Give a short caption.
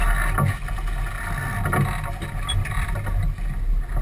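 A sailboat under way: a steady low rush of wind and water on the microphone and hull, with scattered short knocks and clicks from the crew working lines and gear in the cockpit.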